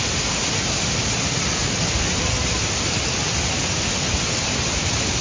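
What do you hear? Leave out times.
Steady heavy rush of water pouring down a water ride's drop chute into its splash pool.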